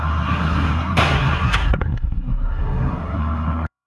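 Car engine running steadily, with a rush of noise and two sharp knocks about one and a half seconds in; the sound cuts off suddenly near the end.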